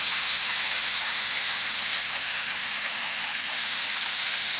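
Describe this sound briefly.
Water running steadily with a constant rushing hiss.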